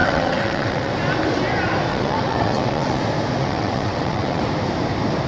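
A steady, even rushing noise with no clear rhythm, after a brief tail of announcer speech at the start.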